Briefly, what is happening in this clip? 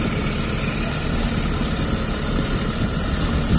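A truck's diesel engine idling steadily, the kind of engine that runs the hydraulics of a truck-mounted crane while it unloads precast concrete slabs.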